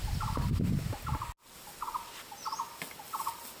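Short, repeated calls of birds in the background, several a second at times, including one thin high chirp. For the first second and a half there is a low rumble of the phone being carried while walking, then the sound cuts off suddenly and the calls continue over quieter ambience.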